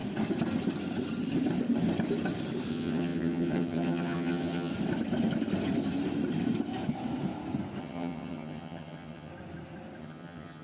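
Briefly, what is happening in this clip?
Electric city trams rolling over street tracks and a junction.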